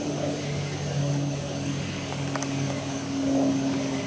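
A steady engine drone with a constant low hum and its overtones, which drops to a lower pitch shortly before the end.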